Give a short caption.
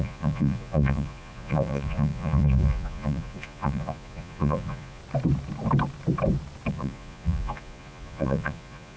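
Kayak paddle strokes dipping and pulling through the water, with small waves slapping the plastic hull.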